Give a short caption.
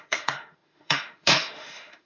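A metal spoon and plastic tube being handled and set down on a hard surface.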